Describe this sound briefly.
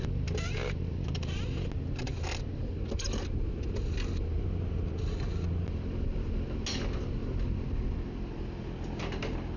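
Short runs of a DeWalt 20V cordless driver with sharp metallic clicks and knocks at irregular moments, as screws and bolts are backed out of a truck's grille and bumper brackets. Under it all is a steady low rumble.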